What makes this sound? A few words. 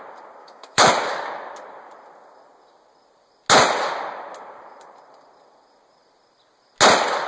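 pistol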